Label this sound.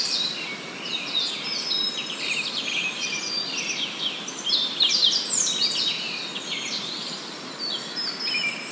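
birds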